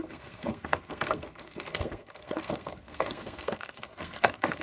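Clear plastic toy packaging being handled and pulled at, crinkling with irregular clicks and taps.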